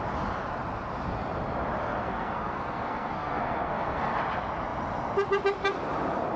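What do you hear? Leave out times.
Steady road traffic on a dual carriageway: a Volvo FH lorry and cars passing with a continuous rumble of tyres and engines.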